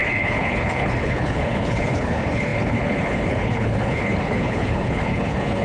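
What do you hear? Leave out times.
Interior running noise of a Taiwan High Speed Rail 700T electric trainset travelling at speed: a steady rumble of wheels and running gear with a thin, steady high whine.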